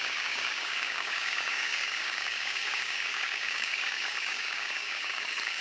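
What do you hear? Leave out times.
Chicken pieces deep-frying in hot oil in a large metal pot, a steady sizzle with fine crackling.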